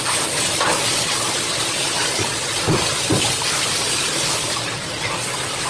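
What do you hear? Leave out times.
Tap water running steadily from a spray faucet and splashing onto fish on a plastic cutting board, with a low hum underneath and a scattering of short knocks from the knife and fish being handled on the board.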